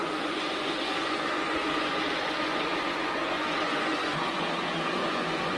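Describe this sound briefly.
Airmade Glide S cordless wet-mop cleaner running, its dual motors spinning the wet roller brushes as it mops the floor.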